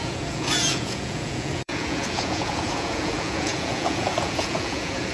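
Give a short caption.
Low-floor RET trams running on street track: a steady low rumble as one passes close.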